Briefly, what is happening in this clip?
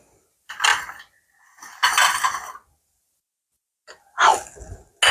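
Kitchen items being handled and set down on a countertop: a few sharp knocks and clunks.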